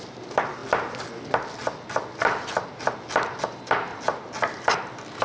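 Chef's knife cutting raw chicken pieces on a cutting board, the blade knocking on the board in short irregular taps, about three a second, stopping just before the end.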